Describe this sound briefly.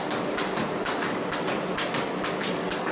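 Skipping rope slapping a wooden gym floor on each turn.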